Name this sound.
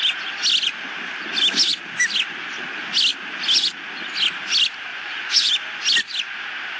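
osprey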